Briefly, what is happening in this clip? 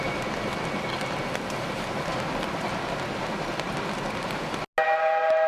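Steady noise of a train rolling along the track.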